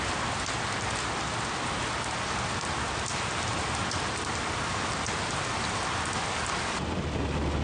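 Steady rainstorm: an even hiss of rain with scattered sharp drop taps. About seven seconds in, the high hiss falls away and the rain sounds duller.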